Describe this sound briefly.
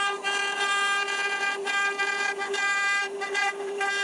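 Desktop 6090 CNC router spindle whining at a steady high pitch while its bit carves a relief into a wooden board. A rough, uneven rasp of the cutter biting the wood runs under the whine.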